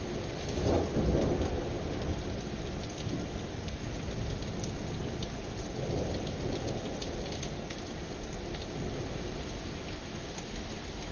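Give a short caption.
Heavy rain falling in a thunderstorm, with low rolls of thunder.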